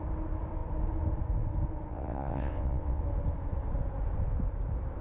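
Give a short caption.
RadRover fat-tire e-bike under way on pavement: a steady droning hum from its geared rear hub motor and knobby fat tyres, over a heavy rumble of wind on the microphone.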